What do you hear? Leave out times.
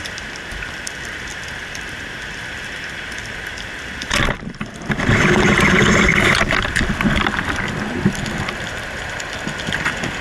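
Underwater ambience recorded by a diver's camera.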